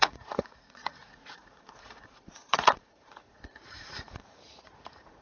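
Skis and ski boots crunching and scraping on packed snow in short, irregular steps as a skier shuffles round on the spot. The loudest crunch comes about two and a half seconds in.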